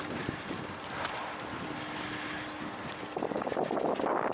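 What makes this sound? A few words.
bicycle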